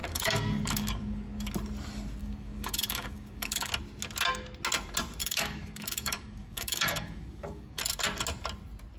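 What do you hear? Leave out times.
A ratchet wrench clicking in short, irregular runs, with the metal socket clinking, as a 17 mm socket tightens a knuckle-arm stud nut a little at a time.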